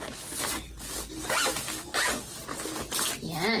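Zipper on a fabric packing cube being pulled shut in several short pulls.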